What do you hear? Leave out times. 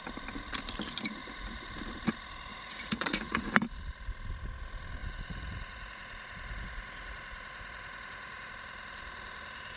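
Rustling and sharp clicks of hands working a cord stringer through a caught white bass.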